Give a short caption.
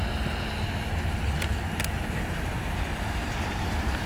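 Freight train of tank cars and covered hopper cars rolling past at low speed: a steady low rumble and hum, with scattered wheel clicks over the rails.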